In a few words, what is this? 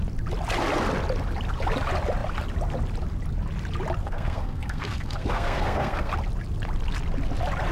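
water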